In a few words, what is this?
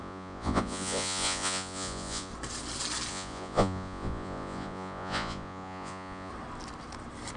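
card pack wrapper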